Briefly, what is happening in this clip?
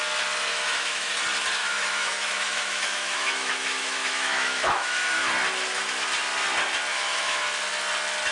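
Industrial wood planing machine running steadily as timber beams are fed through it, its cutter heads shaving the wood, with a few sharp knocks.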